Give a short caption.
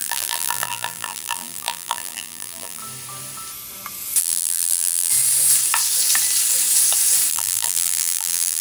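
Garlic and chopped green onion frying in oil in a nonstick pan, with a faint sizzle and frequent clicks and scrapes of a spatula stirring.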